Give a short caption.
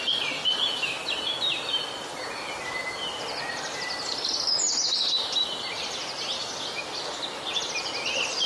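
Wild birdsong from several birds over a faint steady hiss.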